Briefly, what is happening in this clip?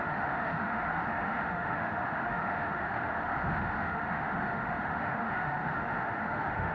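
A huge flock of snow geese calling in flight: a dense, steady chorus of countless overlapping honks.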